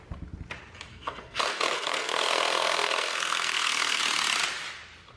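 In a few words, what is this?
power tool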